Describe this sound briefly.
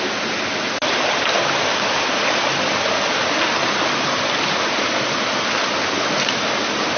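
Shallow stream flowing.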